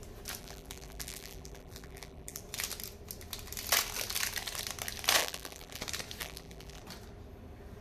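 Foil wrapper of a Pokémon booster pack crinkling as it is handled and opened, in irregular crackles, loudest about three and a half seconds in and again about a second and a half later.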